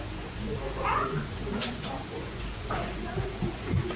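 A pet animal giving a few faint, short, meow-like cries, one rising about a second in and another near three seconds, with a brief click between them.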